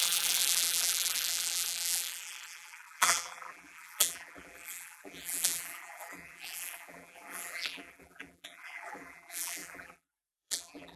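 Water poured into a hot kadai of oil-fried pumpkin pieces hits the oil with a loud sizzle that fades away over about three seconds. After that a steel spatula scrapes and clinks against the pan as the pumpkin is stirred in the liquid.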